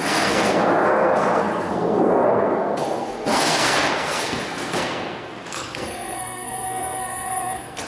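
A large 8-foot sheet of 24-gauge sheet metal being handled and flipped by hand, the thin panel flexing and rattling with a sharp pop about three seconds in.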